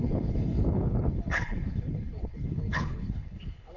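A dog barking, with two sharp barks about a second and a half apart, over the low murmur of people talking.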